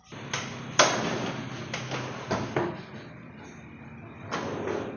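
A series of sharp knocks and clacks from a kitchen cabinet as its metal soft-close drawer slides are handled and fitted, the loudest about a second in.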